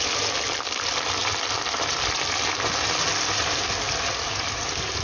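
Sliced onions sizzling loudly in hot mustard oil in a clay pot, stirred with a wooden spatula. The sizzle starts suddenly as the onions hit the oil, then holds steady, easing slightly toward the end.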